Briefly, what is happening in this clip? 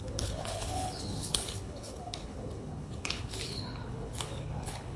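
A sheet of origami paper being folded and creased by hand: irregular crisp rustles and sharp crinkles as the folds are pressed flat.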